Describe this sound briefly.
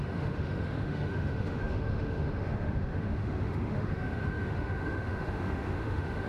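Claas Lexion combine harvester running under load while harvesting grass seed: a steady diesel engine drone with threshing machinery.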